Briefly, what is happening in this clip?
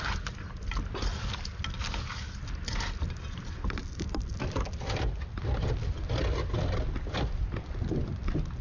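Irregular knocks and clatter of work aboard a fishing boat, over a steady low rumble.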